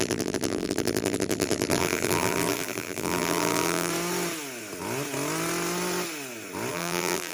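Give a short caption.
Echo ECS-300T top-handle two-stroke chainsaw running at high revs.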